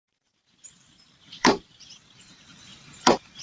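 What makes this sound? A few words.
impact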